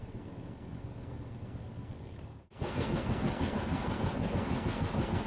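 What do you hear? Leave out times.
Moving passenger train.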